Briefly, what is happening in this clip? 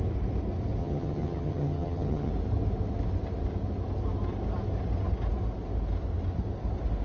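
ATR 72-600 turboprop heard from inside the cockpit during the landing rollout: a heavy rumble of engines and wheels on the runway that eases as the aircraft slows.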